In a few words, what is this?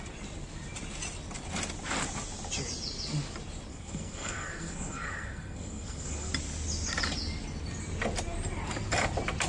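hand tools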